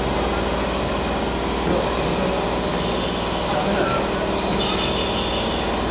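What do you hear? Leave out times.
Steady hum and whir of a subway train standing at an underground platform, its onboard equipment running while it waits.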